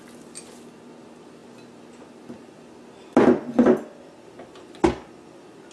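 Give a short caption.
A few loud clunks of a KitchenAid Classic tilt-head stand mixer and its steel bowl being handled.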